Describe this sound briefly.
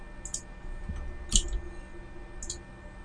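Computer mouse clicks and keyboard key presses, about a dozen short sharp clicks at irregular intervals.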